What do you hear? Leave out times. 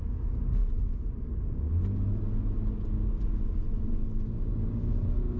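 Toyota GR86's 2.4-litre flat-four engine pulling under acceleration: the revs ease off.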